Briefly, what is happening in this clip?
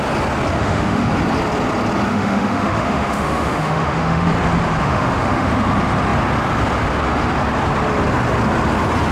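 Steady road traffic on a multi-lane road: cars, trucks and a bus driving past with a continuous hum of engines and tyres.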